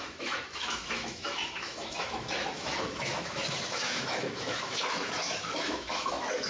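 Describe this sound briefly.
German Shepherd and puppies drinking from a plastic bucket: an irregular run of wet lapping and splashing.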